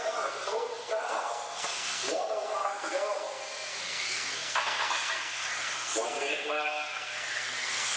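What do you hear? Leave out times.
Electric 4WD RC buggies racing on an indoor dirt track, a high hissing whine from motors and tyres that swells and fades as they pass. A man's voice calls the race, indistinct, over it, with a steady low hum.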